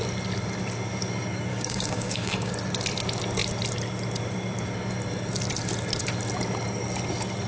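Water running from a tap into a sink basin and splashing over hands and a forearm as they are washed, with a few brief splashes now and then.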